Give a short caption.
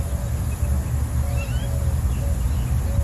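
Birds calling outdoors.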